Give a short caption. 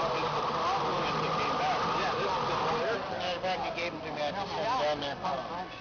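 A small motor running steadily and loudly, with people talking over it.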